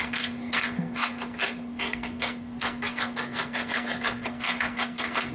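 Hand-held salt grinder being twisted over a sandwich: a quick, uneven run of short, crisp grinding clicks, several a second.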